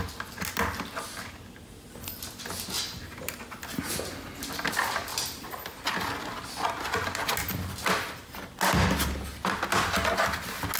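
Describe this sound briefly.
Hands handling a plastic air purifier and turning the thumbscrews on its base by hand: scattered light clicks, scrapes and rubbing.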